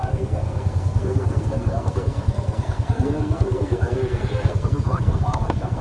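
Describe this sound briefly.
A motor vehicle's engine running steadily throughout, with indistinct voices over it.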